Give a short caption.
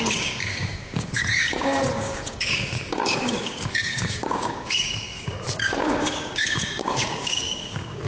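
Tennis rally.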